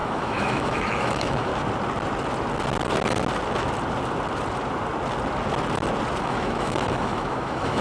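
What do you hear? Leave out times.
Steady tyre and road noise heard inside a car driving at about 84 km/h on a rough, patched asphalt road.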